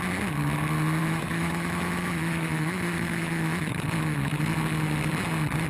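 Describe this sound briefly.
A 150 cc pit bike's single-cylinder four-stroke engine heard from an onboard camera while racing.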